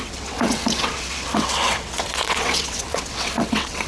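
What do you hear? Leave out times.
Close-up biting and chewing of a folded pizza slice: crunchy bites into the crust and wet mouth clicks at irregular intervals, with a few sharper, louder crunches. A steady low hum runs underneath.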